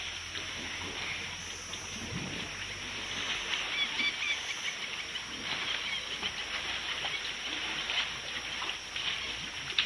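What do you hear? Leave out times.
Dense outdoor chorus of frogs croaking and birds chirping around a waterhole.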